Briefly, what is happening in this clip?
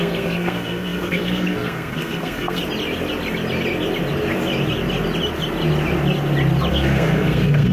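Aseel hen clucking.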